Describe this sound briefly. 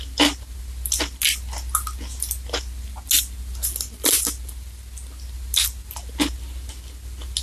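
Close-up mouth sounds of biting and chewing a black wafer ice cream cone with soft ice cream: crisp, irregular crunches and crackles.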